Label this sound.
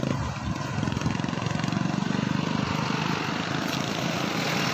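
motorcycle engine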